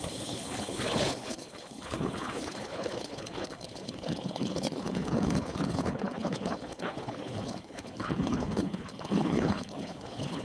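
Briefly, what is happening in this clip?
Wind buffeting the microphone of a handlebar-mounted camera on a road bike ridden at speed, in uneven gusting surges, over the hiss of tyres on asphalt.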